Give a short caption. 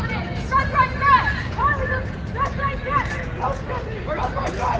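Distant shouted drill commands, several voices calling out in turn across an open field, over steady low background noise. These are the platoon commanders' commands to align their ranks (dress right, dress).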